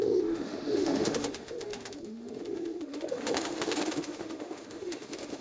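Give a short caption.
Birmingham Roller pigeons cooing in their loft, several birds' low, wavering coos overlapping.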